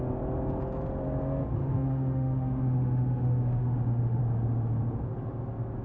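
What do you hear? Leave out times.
BMW M3 E46's inline-six running hard at track pace. Its pitch climbs slowly under acceleration and drops sharply several times as revs fall.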